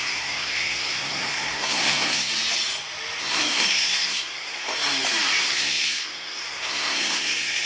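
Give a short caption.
Electric angle grinder cutting a groove into a concrete floor: a steady harsh grinding hiss that breaks off briefly several times as the blade is lifted from the cut, with the motor's pitch dipping and recovering under load.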